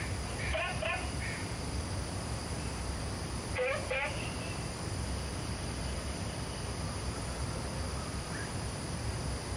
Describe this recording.
Early morning, Frog calls, Dogs barking, Birds singing, Chicken sounds, Zoom H2n MS+XY